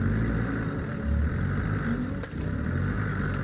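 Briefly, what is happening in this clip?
An off-road 4x4's engine running with its pitch wandering.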